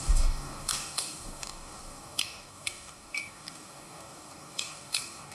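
A low thump about half a second in, then sharp clicks and light clinks, mostly in pairs, as the altar vessels are handled at communion.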